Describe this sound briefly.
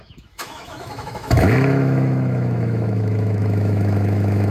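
2023 Chevrolet Corvette C8 Stingray's 6.2-litre LT2 V8 cold-starting through an AWE Track catback exhaust.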